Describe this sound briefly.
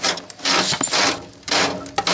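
Compost being rubbed and pushed back and forth across a wire-mesh sieve on a wooden frame, sifting into a wheelbarrow below.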